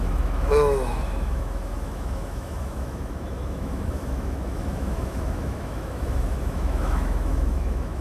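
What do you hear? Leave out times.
Steady low engine and road rumble heard from inside a moving lorry's cab.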